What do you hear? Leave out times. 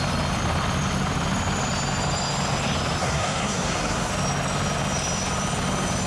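A pair of Westland Gazelle HT3 helicopters flying a display.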